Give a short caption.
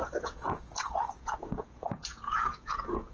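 Close-miked biting and chewing of ice chunks coated in green powder: a continuous, irregular run of sharp crunches and cracks, with a steady low hum underneath.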